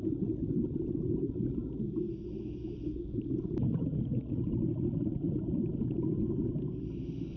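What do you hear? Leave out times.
Scuba diver breathing through a regulator underwater.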